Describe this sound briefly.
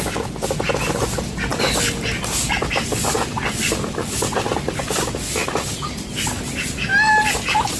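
Domestic geese and Muscovy ducks feeding from a flat tray, their bills pecking and dabbling at the feed in a continuous rapid clatter of small clicks.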